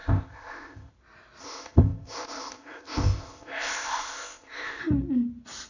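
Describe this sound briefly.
Girls' wordless vocal sounds close to the microphone.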